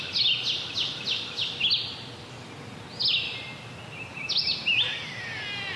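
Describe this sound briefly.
Wild birds singing in the forest canopy: a red-eyed vireo giving short phrases with pauses between them, and a great crested flycatcher singing at the same time.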